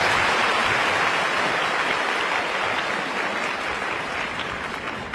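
Large audience applauding, a dense steady clapping that slowly tapers off and then cuts off abruptly at the end.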